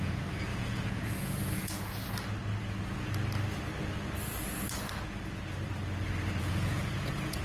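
Butane jet torch lighter fired twice, each time a short hiss of gas with a sharp ignition click, used to burn and seal a cut end of polyester sewing thread. A steady low hum sits underneath.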